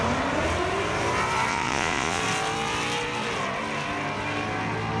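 Ford Mustang drag car launching and accelerating down the drag strip, its engine note climbing steadily in pitch for about three seconds before dropping back.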